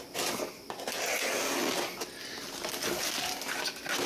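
A cardboard shipping box being handled and opened by hand: scraping and rustling of cardboard and a plastic packing-slip pouch, with a few short sharp clicks, the loudest near the end.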